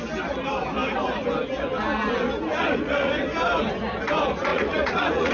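Crowd chatter: many people talking at once, overlapping voices with no single voice standing out, at a steady level.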